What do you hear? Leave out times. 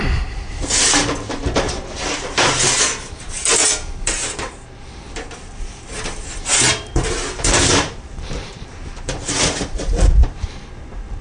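A welded sheet-steel patch panel handled and flexed on a steel welding table to bend out a slight warp.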